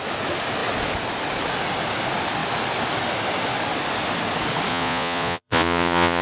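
Waterfall and rocky stream: steady rushing of water cascading over rocks. A brief break about five seconds in is followed by louder, closer rushing water.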